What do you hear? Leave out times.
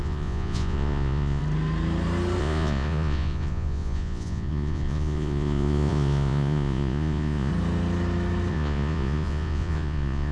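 BMW M50B25 2.5-litre straight-six with aftermarket headers and exhaust, heard from inside the cabin, accelerating.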